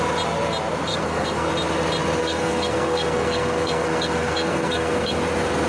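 Rice combine harvester running steadily at working speed while it cuts, with a steady engine drone and a faint regular ticking about three times a second that stops near the end.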